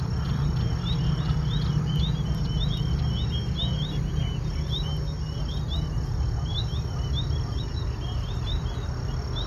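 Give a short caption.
Outdoor nature ambience.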